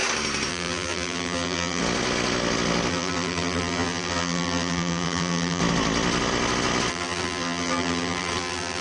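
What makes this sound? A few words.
hedge trimmer engine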